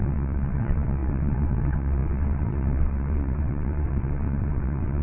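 Steady low road rumble heard inside a car cabin travelling at highway speed.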